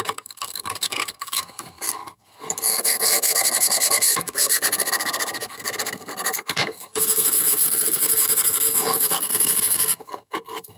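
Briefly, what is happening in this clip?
Abrasive rubbing and scraping on the rusty steel of an old Bahco adjustable wrench, in quick rasping strokes.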